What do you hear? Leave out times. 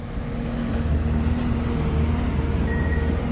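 A CSX rail-bound track maintenance machine passing on the rails.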